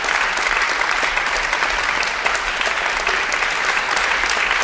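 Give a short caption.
A concert-hall audience applauding steadily after a performance.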